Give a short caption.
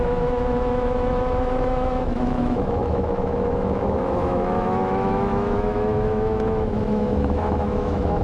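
Kawasaki Ninja ZX-10R's inline-four engine running at speed: its pitch climbs slowly as it pulls and drops back at each upshift, under heavy wind noise. Other superbikes' engines rise and fall across it now and then.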